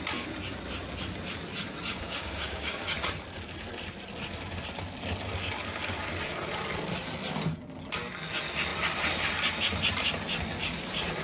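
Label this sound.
model train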